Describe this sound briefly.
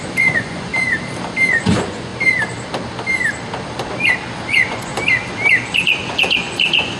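Northern mockingbird singing.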